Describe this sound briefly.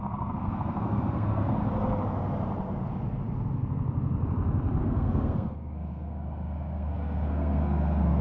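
Heavy trucks passing on a highway: engine note and tyre noise build as one approaches and goes by.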